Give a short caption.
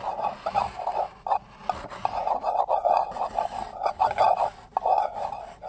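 Chalk scraping and rubbing across a board in quick, irregular strokes.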